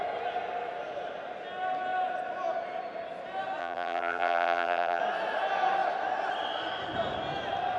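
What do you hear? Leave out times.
Indistinct voices calling out in a large, echoing sports hall during a wrestling bout, with no clear words.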